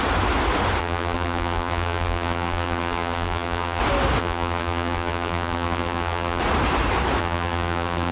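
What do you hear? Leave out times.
Steady rush of water from large lake fountains, their jets splashing back down onto the surface.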